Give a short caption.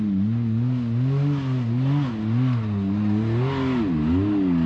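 Side-by-side UTV engine revving up and down over and over in short throttle blips, working up a rocky ledge climb.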